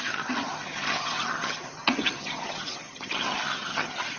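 A spoon stirring thick chicken curry in a large metal pot: wet scraping and squelching of the masala-coated chicken, with sharp clicks of the spoon against the pot, one about two seconds in and another at the end.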